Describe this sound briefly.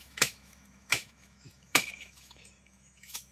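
Scattered sharp clicks and crackles at irregular intervals.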